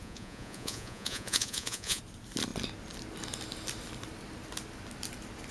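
Paper packaging crinkling and tearing as a mailer is opened by hand: a run of scattered crackles and rustles, busiest about one to two seconds in.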